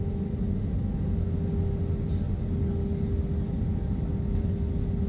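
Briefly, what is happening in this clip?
Jet airliner cabin noise heard beside the wing while the plane rolls on the ground after landing: a steady engine and airframe rumble with a constant hum over it.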